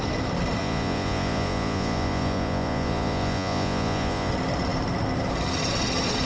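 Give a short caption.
A wood lathe running with a steady hum while a turning tool cuts the spinning wooden vase blank.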